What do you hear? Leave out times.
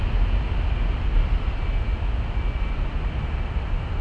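Outdoor ambience: a steady low rumble.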